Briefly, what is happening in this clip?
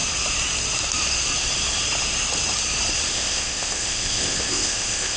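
Steady night chorus of insects in tropical forest: several unbroken high-pitched drones layered together.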